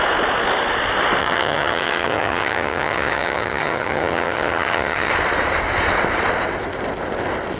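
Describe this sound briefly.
Ground spinner firework (chakri) whirling on the ground and spraying sparks.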